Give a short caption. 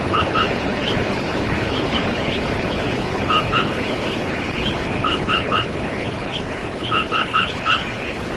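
Frogs calling at night.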